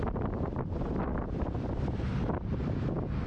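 Wind buffeting the microphone on the open deck of a moving car ferry, a heavy low rumble that rises and falls in gusts, over the wash of the ferry's churning wake.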